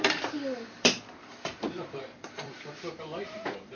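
A couple of sharp knocks of hard objects handled on a wooden workbench, the loudest about a second in, with low voices talking.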